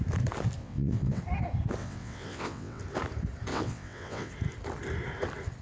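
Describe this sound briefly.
Footsteps crunching on a trail of dry fallen leaves at a steady walking pace, a quick run of short crackling steps.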